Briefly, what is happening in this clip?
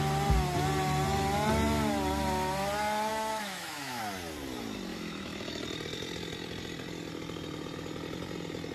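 Chainsaw engine running at high speed with its pitch wavering.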